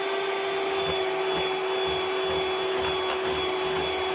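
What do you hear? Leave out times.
Electric hand mixer running steadily, its beaters creaming butter and sugar for a cake in a glass bowl.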